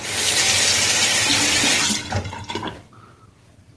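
Bathroom sink tap running into the basin for about two seconds, then stopping, during a wet shave.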